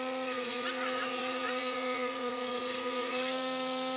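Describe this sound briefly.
Combination jointer and thickness planer running under load: a steady motor whine whose pitch sags each time the cutterhead bites into the board, with the hiss of the knives planing wood.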